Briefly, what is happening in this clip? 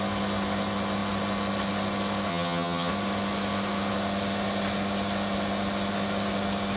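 Steady low electric hum of a running motor.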